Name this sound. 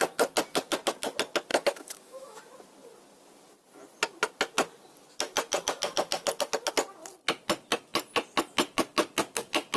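hand saw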